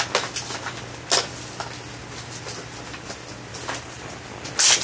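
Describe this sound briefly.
Cat playing in a box: scattered scratches and scuffles against the box.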